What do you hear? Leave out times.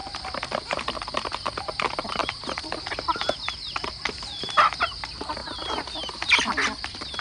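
A flock of chickens and roosters clucking and calling as they feed, with a few louder calls standing out, over a rapid patter of beaks pecking at the feed dishes.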